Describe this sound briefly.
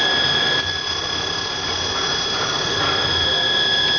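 CMA rapid coordinate drilling machine running a drilling cycle under coolant, with a steady high-pitched whine.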